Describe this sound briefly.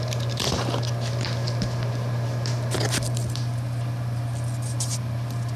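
Handling and rummaging noises while searching for a diecast car: scattered clicks and knocks.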